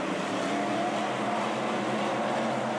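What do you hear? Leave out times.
A pack of dirt-track stock cars racing, several V8 engines running hard at once, their pitch rising and falling as drivers lift and get back on the throttle through the turns.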